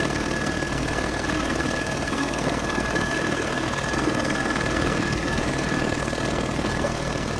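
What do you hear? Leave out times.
Helicopter cabin noise in flight.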